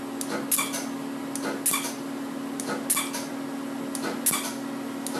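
Pulsed dye laser firing on the skin: five sharp snapping pops, evenly spaced about once every second and a bit, over a steady low hum.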